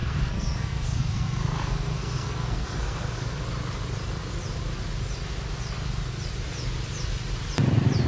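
Low steady hum under a bird repeating a short, high, falling chirp about twice a second. Near the end the hum suddenly grows louder.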